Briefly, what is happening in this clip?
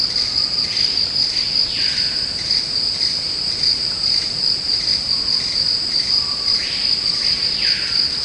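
A dense insect chorus.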